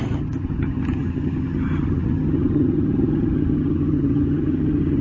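Yamaha R1M's crossplane inline-four, breathing through a slip-on exhaust with the catalytic converter still in place, running steadily under way at a cruise with only small changes in engine speed. A short sharp clatter comes right at the start.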